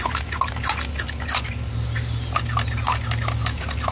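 Warm soda degassing under vacuum in a sealed mason jar: irregular ticks and pops of bursting bubbles, several a second, over a low steady hum. The carbonation still coming out is what keeps the jar from holding its vacuum.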